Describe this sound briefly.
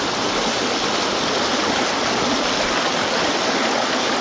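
Shallow rocky stream rushing over stones in a steady hiss.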